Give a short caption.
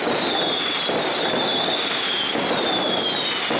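Mascletà firecrackers going off in a dense, continuous barrage of bangs and crackling.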